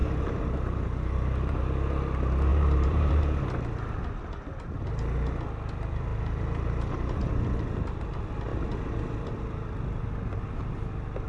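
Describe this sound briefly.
Italika WS150 scooter's 150 cc single-cylinder four-stroke engine pulling away on a dirt trail, revving up under throttle and easing off several times.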